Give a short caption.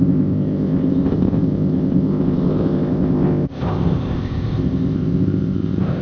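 Motorcycle engines running at riding speed, the pitch rising as the bike accelerates in the first stretch, broken by two abrupt cuts between clips.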